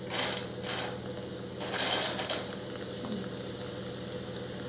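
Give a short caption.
Tapioca chips deep-frying in hot oil: a steady sizzle.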